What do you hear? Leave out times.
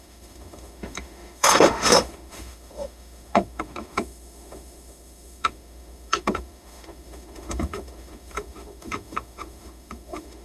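Small hand-tool handling sounds: a screwdriver and the hammer drill's hard plastic housing clicking and rattling as the drill is worked apart.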